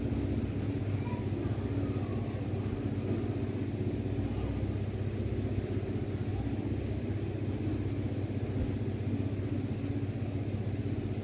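A steady low mechanical hum, like an idling engine, holding an even level throughout.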